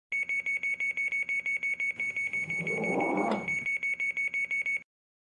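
The door-closing warning beeper of an MTR Metro-Cammell M-Train sounds a fast, steady series of high beeps and then cuts off suddenly. The doors slide shut about three and a half seconds in and meet with a thud.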